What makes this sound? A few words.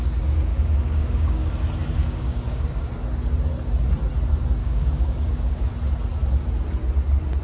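wind noise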